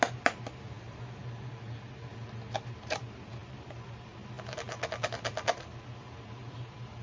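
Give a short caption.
Hard plastic toy handbag handled by fingers.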